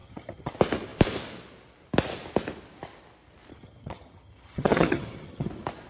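Fireworks and firecrackers going off: irregular sharp bangs and smaller pops, with a rapid cluster of bangs about five seconds in.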